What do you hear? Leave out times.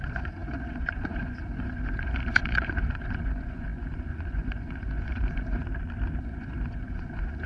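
Mountain bike rolling along a gravel forest track.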